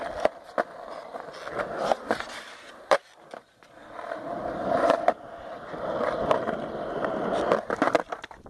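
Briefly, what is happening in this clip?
Skateboard wheels rolling over street asphalt and a concrete sidewalk.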